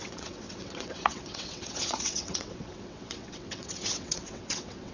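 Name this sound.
blister pack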